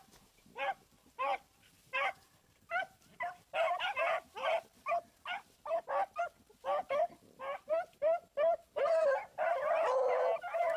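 A pack of rabbit hounds baying on a rabbit's trail. At first there are single barks about once a second; from about three and a half seconds in they become a busier chorus, and near the end several dogs give voice together.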